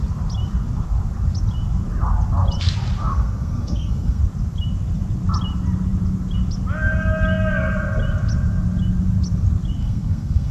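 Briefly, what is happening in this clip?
Deer hounds baying as they run a deer.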